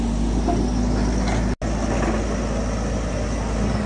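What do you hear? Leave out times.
A heavy engine running steadily with an even low hum.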